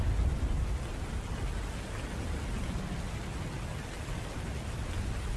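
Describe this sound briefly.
Heavy rain falling steadily.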